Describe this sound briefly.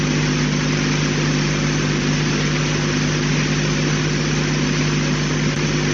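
Steady machine-like hum, made of several constant low tones over an even hiss, unchanging throughout; no bird calls.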